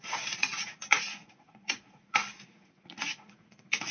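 Perforated steel ladle scraping and stirring cooked green peas and chopped coriander in a steel pan: metal rasping on metal in repeated short strokes, about six of them.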